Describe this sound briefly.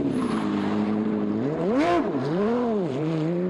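Rally car engines at full effort in two passes. The first car's engine revs hard, its pitch falling and rising again several times through downshifts and accelerations.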